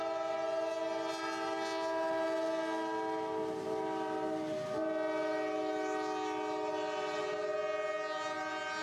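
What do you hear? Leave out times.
CSX freight locomotives' air horn sounding a chord in a series of long blasts.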